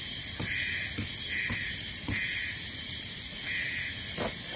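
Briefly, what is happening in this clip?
Steady, high-pitched insect drone.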